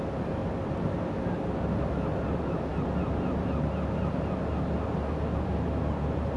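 Steady low rumble of the car-ferry Ostend Spirit's engines carried across the water, mixed with wind noise. A short run of faint high chirps comes in about two and a half seconds in.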